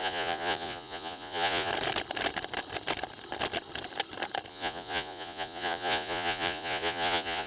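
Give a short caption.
Mountain bike rolling down a rough concrete and gravel road, heard through a handlebar-mounted camera that picks up the frame's vibration as a loud, steady buzzing rattle with a dense clatter of small knocks from the bumps.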